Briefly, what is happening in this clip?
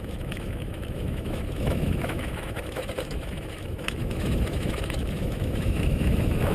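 Mountain bike riding fast down a loose rocky gravel track: tyres crunching and rattling over stones, with many sharp clicks and knocks, and wind buffeting the camera microphone.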